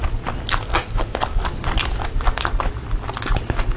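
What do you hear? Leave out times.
Close-miked chewing and biting of mouthfuls of chicken curry and Schezwan fried rice eaten by hand, with many quick, irregular wet mouth clicks and smacks.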